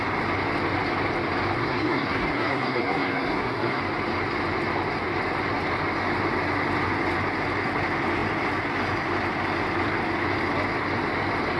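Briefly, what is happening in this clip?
Heavy six-wheel truck's diesel engine running steadily.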